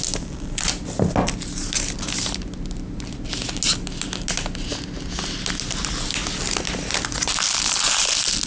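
Clear plastic shrink-wrap being picked at, torn and peeled off a new iPhone box, with scattered sharp crackles and a longer stretch of crinkling near the end as the loose film is handled.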